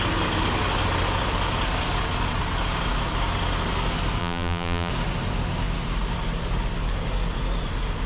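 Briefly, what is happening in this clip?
Semi truck's diesel engine running steadily at low speed while backing.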